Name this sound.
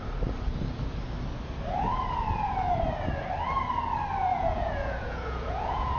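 siren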